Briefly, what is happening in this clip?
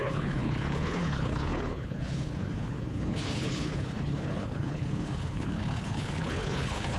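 Dirt bike engines revving up and down unevenly in off-road racing, their pitch wavering.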